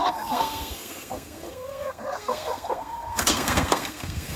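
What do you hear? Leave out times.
Chickens clucking in short, low calls.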